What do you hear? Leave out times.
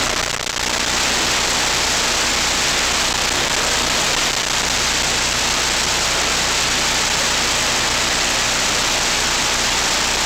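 Steady, loud rushing noise with a constant low hum on the FPV plane's flight audio, like an electric motor and propeller at cruise under wind.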